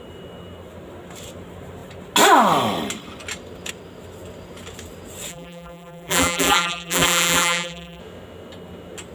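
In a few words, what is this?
impact wrench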